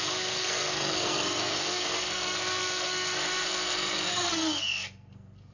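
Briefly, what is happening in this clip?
Milwaukee M12 Fuel 2504 cordless hammer drill in hammer mode boring a 3/8-inch hole into a concrete block.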